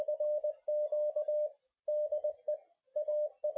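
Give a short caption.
Morse code: a single steady mid-pitched tone keyed on and off in short and long elements, in groups with short gaps.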